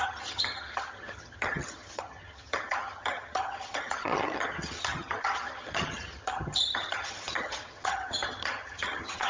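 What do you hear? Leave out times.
Table tennis ball being hit back and forth with rackets and bouncing on the table.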